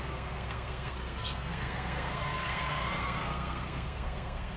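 XCMG XE215 crawler excavator's diesel engine running steadily, with a faint thin whine rising slightly in the middle.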